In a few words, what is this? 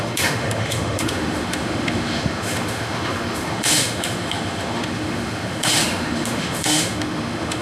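metal parts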